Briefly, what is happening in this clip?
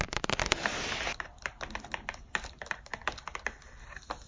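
Long fingernails tapping and scratching on chocolate bar packaging: cardboard bar boxes and a plastic wrapper, a run of quick clicking taps.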